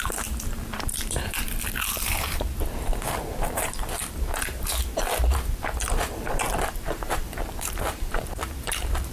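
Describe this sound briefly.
Close-miked eating: a person chewing and biting mouthfuls of mutton curry and puri, a dense run of wet mouth clicks and crunches that goes on without pause, mixed with the squish of fingers squeezing gravy-soaked puri and meat.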